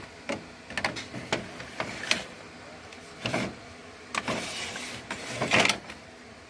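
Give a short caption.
Plastic parts of a Kyocera FS-6525 MFP photocopier being handled by hand: irregular clicks and knocks.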